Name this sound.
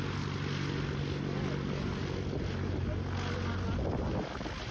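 light aircraft engine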